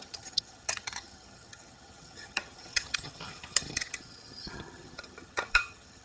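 Irregular light clicks and taps of a clear plastic card case being handled and closed around a trading card.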